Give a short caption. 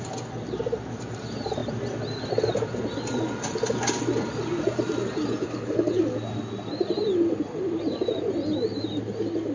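Domestic pigeons in a loft cooing continuously, several voices overlapping, with short high chirps from a smaller bird repeating above them. A steady low hum sits underneath.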